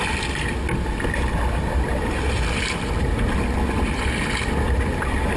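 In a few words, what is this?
kayak paddling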